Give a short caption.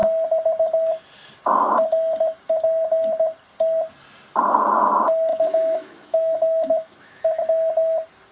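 Morse code (CW) on a ham radio transceiver: a single steady tone of one pitch keyed on and off in dots and dashes, with a few short bursts of noise.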